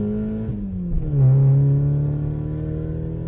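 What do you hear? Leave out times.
School bus engine accelerating.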